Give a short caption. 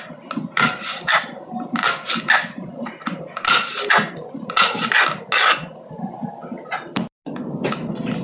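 A knife chopping chillies on a cutting board.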